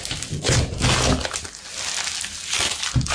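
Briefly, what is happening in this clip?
Hands squeezing and stretching a thick slime loaded with foam beads and plastic bag scraps: irregular runs of crinkling and crackling as the slime is worked, with two brief lulls.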